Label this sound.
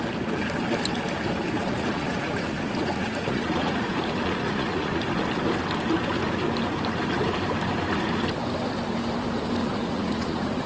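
fountain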